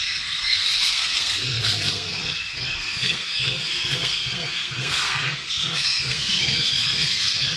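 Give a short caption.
Many small birds chirping and twittering together in a dense chorus from the aviaries.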